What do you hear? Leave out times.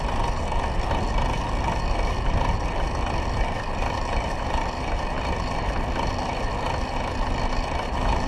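Steady wind and tyre noise from a bicycle ride, heard through a rider-mounted action camera.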